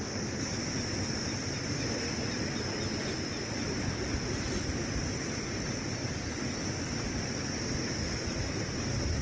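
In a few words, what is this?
outdoor ambience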